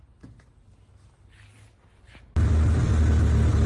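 A few faint clicks, then about two and a half seconds in a sudden cut to the loud, steady idle of a stroked 2.2-litre Tomei SR20DET four-cylinder turbo engine, running at about 1,100 rpm.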